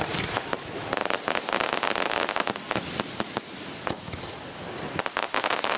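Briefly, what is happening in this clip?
Aerial fireworks display: a dense, continuous barrage of shell bursts and crackling.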